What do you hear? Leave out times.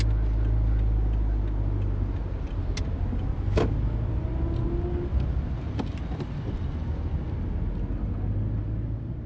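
Road traffic ambience.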